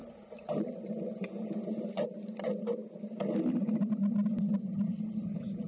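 Underwater arc welding: a low steady buzz with scattered crackling clicks, growing louder about three seconds in as the arc burns at the steel.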